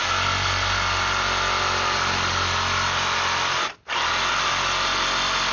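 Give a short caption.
Cordless reciprocating saw cutting through PVC pipe.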